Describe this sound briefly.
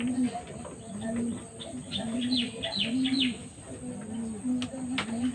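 Birds calling.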